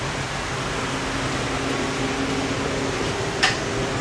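Steady hum of running fans, a drone with a low electrical tone through it, as from tanning-bed cooling blowers or the salon's ventilation. There is a brief tick near the end.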